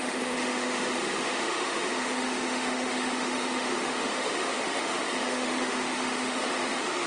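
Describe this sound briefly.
Vineyard tractor's diesel engine running steadily as one continuous drone.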